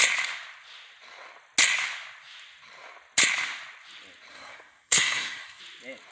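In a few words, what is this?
gunshot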